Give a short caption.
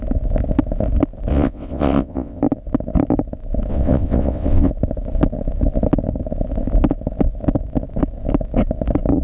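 Rain heard from under a lake's surface: a dense, irregular patter of sharp ticks as drops strike the water overhead, over a steady low hum.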